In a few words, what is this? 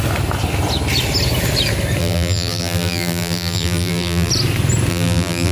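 birds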